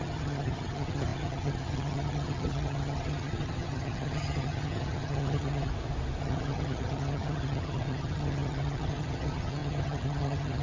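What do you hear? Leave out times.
Tesla Model Y cabin noise at highway speed on a wet road: a steady low rumble of tyres and road, with no engine note, broken by a few brief thumps.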